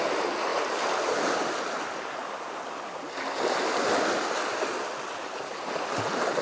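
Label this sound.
waves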